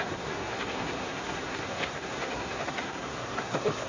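Small metal clicks and scrapes as a brass gas-canister valve is handled and screwed into place, with a steady hiss behind them. The clicks come a few at a time, with a small cluster just before the end.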